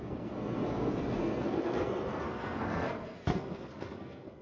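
Die-cast Hot Wheels monster trucks rolling down orange plastic track: a steady rolling rattle that swells and then fades, with one sharp knock about three and a half seconds in.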